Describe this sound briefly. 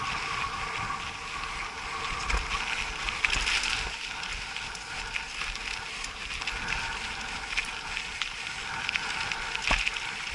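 Mountain bike riding over a rocky dirt track: tyres crunching on loose gravel, with the bike rattling and a few sharp knocks as it hits stones. A steady high chirring of insects runs underneath.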